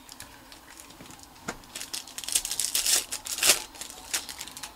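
Foil trading-card pack wrapper being torn open and crinkled. It is faint at first, then a flurry of crackles comes about one and a half seconds in and lasts roughly three seconds.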